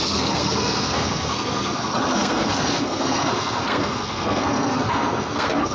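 Small diesel engine running a corn sheller under load as cobs are fed in, a steady machine noise with occasional sharp clicks.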